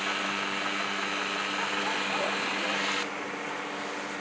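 An engine runs at a steady, fairly high pitch throughout, under a loud hiss that drops away about three seconds in. Birds chirp faintly.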